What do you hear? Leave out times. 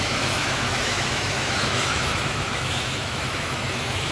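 Electric 1/10-scale RC touring cars racing, their motors giving high-pitched whines that rise and fall again and again as the cars accelerate and brake through the corners. A steady low hum runs underneath.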